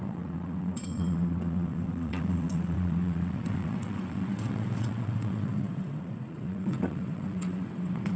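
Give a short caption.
Two-stroke Vespa engine running steadily at idle, its low hum shifting slightly in strength, with a few sharp metallic clicks over it.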